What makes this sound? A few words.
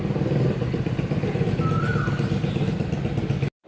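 motorcycle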